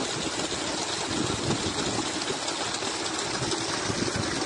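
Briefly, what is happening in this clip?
Water gushing hard from a solar pump's discharge pipe and splashing onto bricks, a steady rushing sound.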